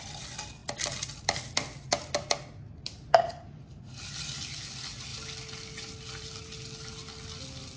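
Liquid poured into a glass over ice, then ice cubes clinking against the glass several times, ending in one sharp ringing glass clink about three seconds in. After that, a steady soft hiss, with a faint steady tone for a couple of seconds.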